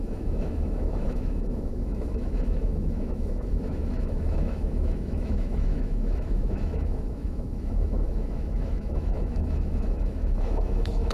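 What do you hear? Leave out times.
Passenger train carriage running along the track, a steady low rumble of the wheels and running gear heard from inside a compartment, with a couple of faint clicks.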